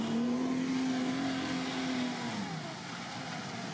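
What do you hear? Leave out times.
Mitsubishi Pajero II's engine revving as it pulls through a deep mud rut.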